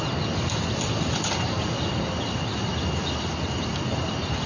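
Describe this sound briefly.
Chickens foraging in a yard over a steady background of outdoor noise. Faint scattered chirps and clicks are heard.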